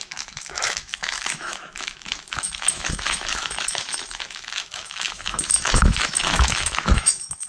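Beagle puppy tugging at a rope toy, with small metal jingling and clinking from its collar and scuffling throughout. A few heavier thumps come about five and a half to seven seconds in.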